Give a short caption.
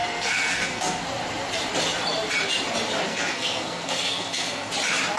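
Steel dishes and utensils clinking and clattering in irregular sharp knocks over a steady background din.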